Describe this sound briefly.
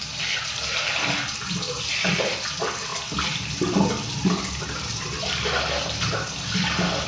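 Water running steadily from a bathroom tap, with uneven splashing under the stream.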